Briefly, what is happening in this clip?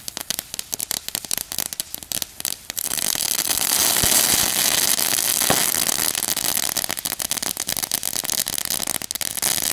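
Ground firework fountain spraying sparks.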